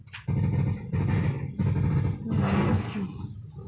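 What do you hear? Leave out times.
Scuffling and rustling as a hand rubs a kitten's belly on a rug and the kitten grabs and mouths it, in irregular bursts with brief pauses. Three short, even-pitched high squeaks come through.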